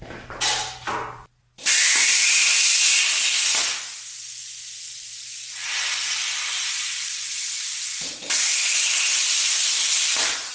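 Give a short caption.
Hand-held air plasma cutter cutting steel plate.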